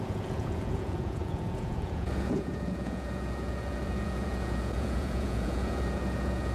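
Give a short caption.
Amphicar's rear-mounted Triumph Herald four-cylinder engine running steadily as the car motors through the water and up the landing ramp, its note stepping up and down several times. Wind buffets the microphone.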